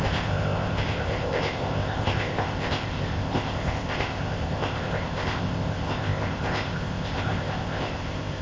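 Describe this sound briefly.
Diesel engine of a KiHa 40 series railcar (KiHa 40-587) pulling steadily with the train under way, heard on board: a steady low drone, with repeated clicks of the wheels over rail joints.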